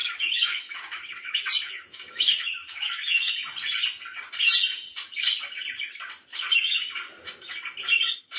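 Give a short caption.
A cage of pet budgerigars chattering and warbling continuously, with many short, sharp chirps and squawks standing out over the chatter.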